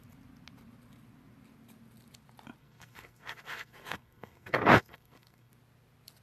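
A marker pen prodding at a beetle in loose coconut-fibre substrate and bark inside a plastic deli cup: a run of short rustling, scraping noises starting about two and a half seconds in, the loudest one a little before the end of the run, then two faint clicks.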